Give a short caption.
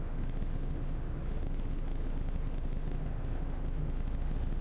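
A rally car's engine idling steadily, heard from inside the cabin.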